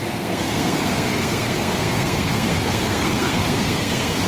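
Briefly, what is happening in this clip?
Muddy floodwater rushing through a concrete channel: a steady, loud, even rush of water that does not let up.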